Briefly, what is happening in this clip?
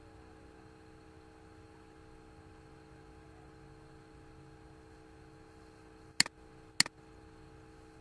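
Computer mouse clicking.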